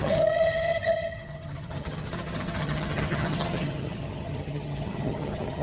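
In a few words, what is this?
steam locomotive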